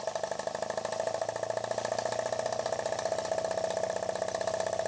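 Scratch-built double-acting uniflow-type model steam engine running fast on steam, just put into reverse. Its big central exhaust beats in a rapid, even rhythm, with a steady higher tone running alongside.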